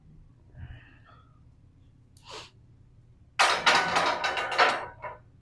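Empty barbell being set into a power rack's steel J-hooks: a loud metal clatter and rattle lasting about a second and a half, starting past the middle, with a shorter, softer sound about a second before it.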